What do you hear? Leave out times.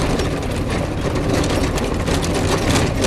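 Off-road rally car driven hard over a rough grass track, heard from inside: the engine running under load beneath a dense, rapid rattling and knocking of bodywork and suspension over the bumps.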